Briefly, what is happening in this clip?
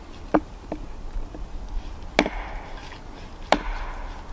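Hatchet chopping and splitting small firewood against a log.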